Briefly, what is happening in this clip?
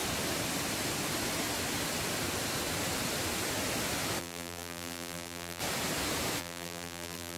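Tumpak Sewu waterfall: falling water making a steady, even rush of noise.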